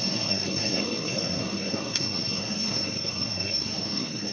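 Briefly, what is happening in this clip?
Steady outdoor background noise: a low rumble with a constant high-pitched whine running under it, and no distinct animal calls.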